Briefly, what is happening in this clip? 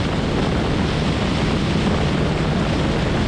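Wind rumbling on the microphone of a moving road vehicle.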